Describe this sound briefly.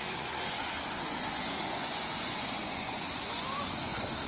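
Road traffic passing on a rain-wet road.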